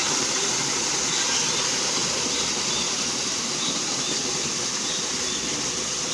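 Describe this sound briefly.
Steady rushing of running water in a muddy stream.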